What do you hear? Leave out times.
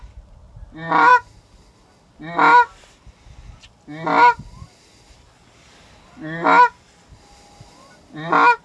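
Canada goose calls blown close and loud by hunters, a steady string of about sixteen sharp honks and clucks, some in quick pairs, calling to a flock of Canada geese working the decoys.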